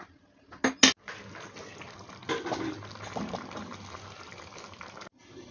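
Two sharp knocks about half a second in as the plate lid comes off the dough-sealed aluminium handi, then dum-cooked jackfruit curry sizzling and bubbling in the open pot. The sizzle cuts off suddenly near the end.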